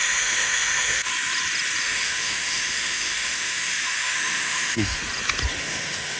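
Steady hiss of insects chirping, with a faint repeating chirp and a few soft knocks about four and a half to five and a half seconds in.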